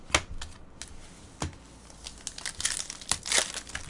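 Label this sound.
foil wrapper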